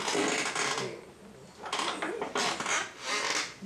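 Wooden-handled carving tools being handled and set down on a wooden workbench, in two short stretches of clattering and scraping.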